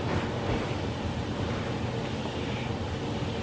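Steady, faint hiss of background room noise with no distinct events.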